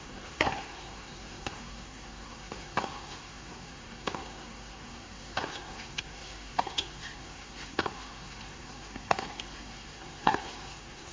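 Tennis ball struck back and forth by racquets in a baseline rally, with sharp pops about every second and a quarter and lighter bounces on the court between them. A faint steady low hum runs underneath.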